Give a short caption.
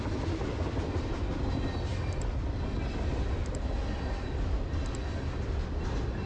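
Freight train of tank cars and boxcars rolling past at close range: steady rumble of wheels on rail, with clickety-clack over the rail joints and a faint wheel squeal.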